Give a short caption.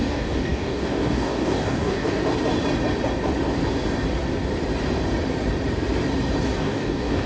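Covered hopper cars of a freight grain train rolling steadily past at speed: a continuous loud rumble with the clickety-clack of wheels over rail joints.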